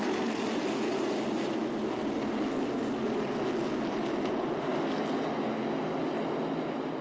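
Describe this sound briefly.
A pack of NASCAR Whelen Modified Tour race cars running at speed, their V8 engines merging into one loud, dense, steady drone.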